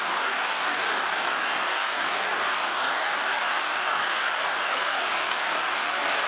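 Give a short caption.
Waterfall pouring into a rocky plunge pool: a loud, steady rush of falling water.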